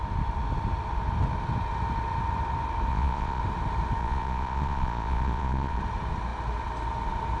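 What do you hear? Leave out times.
Samart Kaset Yont Giant sugarcane harvester running steadily with a constant whine over a low rumble as its loaded cane bin is raised to tip into a truck.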